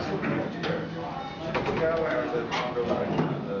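Indistinct chatter of spectators by the court, voices overlapping, with a few sharp knocks.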